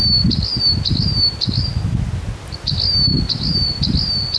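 A bird chirping: quick runs of repeated high notes, each sliding down and then holding briefly, with a short break in the middle. An uneven low rumble runs underneath.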